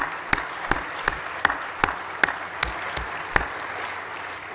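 Audience applauding at the end of a talk. One clapper close to the microphone stands out with loud, evenly spaced claps, nearly three a second, until about three and a half seconds in. The applause then dies away.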